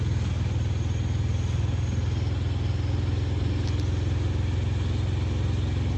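Auto-rickshaw engine running steadily while the vehicle cruises, heard from inside the passenger compartment, with a constant low drone and road noise.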